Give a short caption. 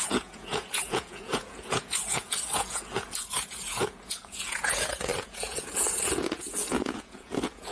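Hard frozen ice being bitten and chewed, close to a clip-on microphone: a dense, continuous run of sharp cracks and crunches as a purple corn-shaped block of ice is broken up between the teeth.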